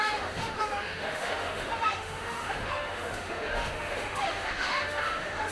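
Indistinct background chatter of many people talking at once, steady throughout.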